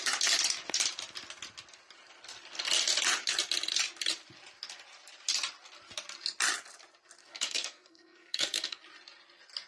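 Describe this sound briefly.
Marbles rolling and clattering through a plastic marble run's tubes and spiral funnels.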